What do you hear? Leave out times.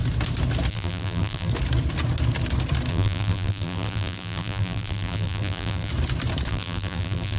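Birch logs burning in a wood fire, crackling with irregular sharp pops over a steady low rumble.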